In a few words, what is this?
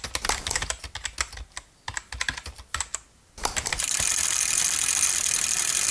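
clicks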